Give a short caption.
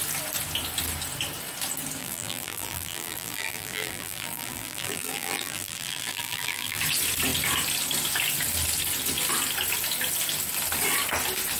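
Cornflour-coated soya chunks deep-frying in hot oil in a kadhai: a steady crackling sizzle dotted with many small pops.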